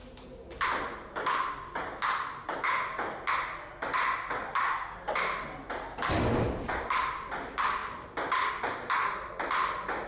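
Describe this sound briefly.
Table tennis rallies.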